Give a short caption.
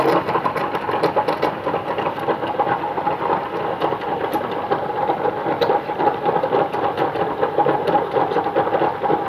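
Bathroom tap running, its stream of water pouring onto and into a water-filled condom in the sink.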